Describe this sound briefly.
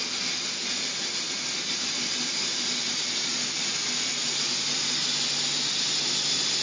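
Machinery of an XLPE power-cable extrusion line running: a steady, loud mechanical din carrying a high whine and a low hum that comes and goes.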